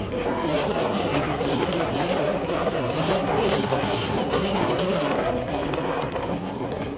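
Wind rushing and buffeting over a helmet-mounted camera's microphone as the horse travels at speed across country, a steady dense rumble that eases near the end. Two sharp clicks sound right at the start.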